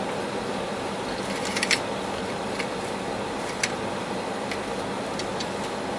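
A live mouse moving about inside a wire-mesh cage trap: a few faint clicks and ticks, a small cluster about one and a half seconds in and single ones after, over a steady hiss.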